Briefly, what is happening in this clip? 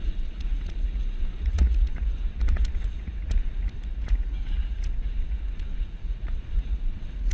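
Mountain bike ridden fast down a rough dirt trail: wind buffeting the microphone as a steady low rumble, with tyre noise on the dirt and scattered knocks and rattles of the bike over bumps.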